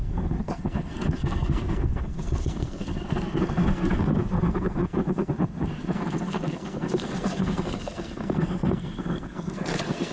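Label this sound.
fishing reel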